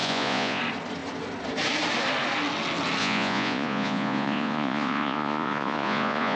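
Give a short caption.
NASCAR Truck Series race truck's V8 engine running hard on track during qualifying, its pitch sliding down and back up as it goes by. Loudness dips briefly.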